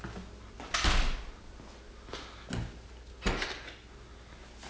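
Car door being opened to get in: a few clunks and knocks, the loudest about a second in and a sharp click about three and a half seconds in, over a faint low hum.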